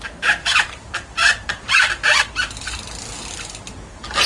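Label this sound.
bicycle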